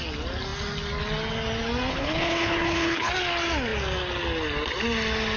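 Feilun FT007 RC speed boat's small brushed electric motor whining, its pitch dropping and rising twice as the throttle is eased off and opened again. The battery is running low.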